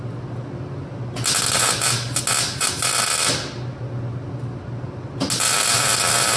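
Electric arc welding: a short, stuttering bead about a second in, then a longer continuous bead starting about five seconds in, each a loud crackling sizzle.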